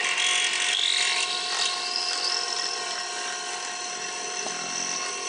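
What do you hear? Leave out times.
Wood lathe running with a turning tool cutting a spinning maple handle blank.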